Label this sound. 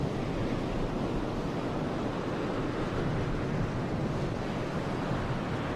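ocean waves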